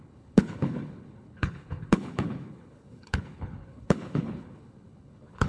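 Aerial firework shells bursting in quick succession: about a dozen sharp bangs, each trailing off in an echo.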